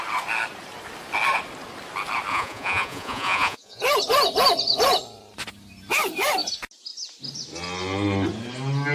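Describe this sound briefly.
A string of different animal calls cut one after another: a series of strong calls and whistling chirps.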